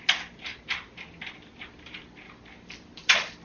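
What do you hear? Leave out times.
Horizontal window blinds being pulled up and adjusted, the slats and cord mechanism clattering.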